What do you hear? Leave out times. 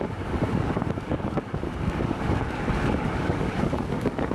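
Wind buffeting the microphone in irregular gusts over the steady road noise of a moving car.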